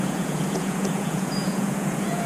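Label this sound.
songbird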